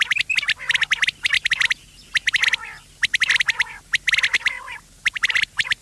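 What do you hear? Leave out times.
Recorded game-bird calls played as a hunting lure: loud, harsh calls repeated rapidly and almost without a break, over a low steady electrical hum.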